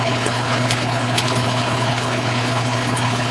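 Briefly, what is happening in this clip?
Flush cutters snipping excess wire and component leads off the back of a small circuit board.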